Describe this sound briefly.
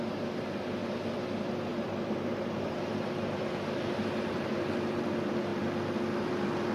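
Fendt 415 Vario tractor's four-cylinder diesel engine running steadily under load while it drives a Krone Comprima V150 XC round baler picking up a lucerne swath. There is a constant hum and scattered light clicks.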